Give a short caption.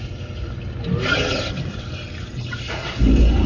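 A few short scrapes and clatters.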